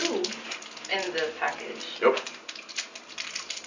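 Small Kit Kat wrapper crinkling and crackling as it is torn open, with short, quiet mumbled voice sounds in between.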